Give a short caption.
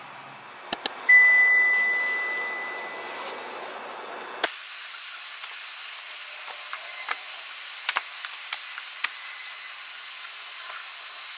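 Two quick clicks.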